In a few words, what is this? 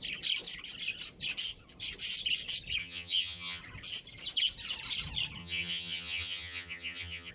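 budgie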